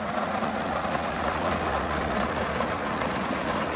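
Small go-kart moving along a tarmac slope: a steady rolling noise.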